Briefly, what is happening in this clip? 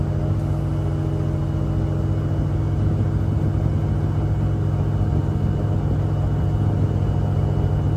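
An engine running steadily at a constant speed, a low, even hum.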